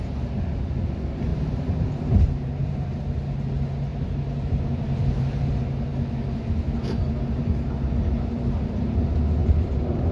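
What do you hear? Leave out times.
Inside a 2011 Gillig Advantage transit bus under way: steady engine and drivetrain drone with road rumble.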